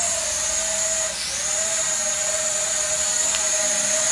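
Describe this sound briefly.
HJ28 toy quadcopter drone's small motors and propellers whining.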